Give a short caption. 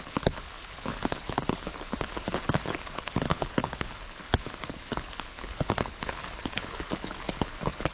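Steady rain falling, with many sharp close drop ticks over an even hiss.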